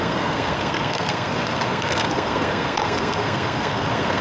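Aluminium foil packet being unwrapped by hand: a few scattered crinkles and crackles, with one sharp crinkle about three seconds in, over a steady hiss of background noise.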